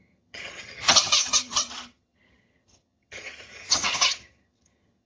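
Six-month-old baby laughing in two bursts, the first about half a second in and the second around three seconds in.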